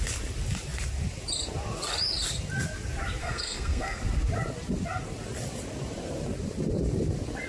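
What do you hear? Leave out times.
Wind blowing on the microphone with a low rumble, and palm fronds rustling, with scattered clicks. Short high bird chirps come now and then.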